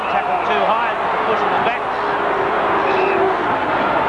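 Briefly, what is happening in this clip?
A football crowd in the stands, many voices shouting and calling out over one another in a steady din.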